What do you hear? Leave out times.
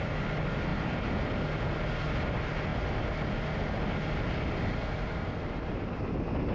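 Suzuki V-Strom 250 motorcycle riding along, its engine running steadily under wind noise.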